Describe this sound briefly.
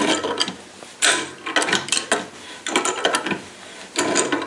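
Pipe wrench tightening a threaded valve fitting onto a metal pipe held in a vise.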